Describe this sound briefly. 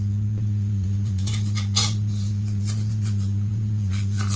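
A steady low electrical hum with several overtones, with a few light clicks and taps from small kit parts being handled and fitted.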